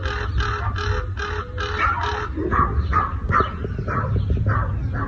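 A bird calling outdoors: a quick, even run of about eight calls at roughly three a second, then more scattered calls.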